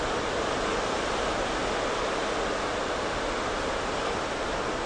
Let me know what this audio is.
Peaceful sounds of the ocean at night, lopping short audio file. Recorded with the Zoom H5 portable recorder and stock stereo X-Y mic attachment. Some loudness and EQ processing in SoundForge and Cubase.